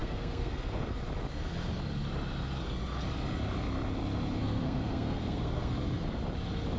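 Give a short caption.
Bajaj Pulsar 180 motorcycle's single-cylinder engine running under way, its pitch rising and falling with the throttle, mixed with steady wind rush on the microphone.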